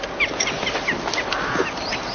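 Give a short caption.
Birds calling over and over in short chirps.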